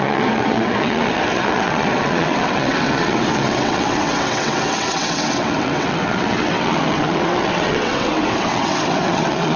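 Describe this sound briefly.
A pack of hobby stock dirt-track race cars running laps at racing speed, several engines at once. Their pitch rises and falls as the cars pass and accelerate through the turns.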